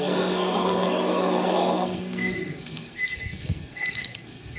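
A long, harsh animal call lasting about two seconds, with a low steady pitch. Then short, high beeps repeat roughly every three-quarters of a second.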